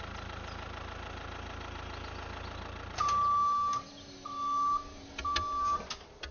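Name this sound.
tractor engine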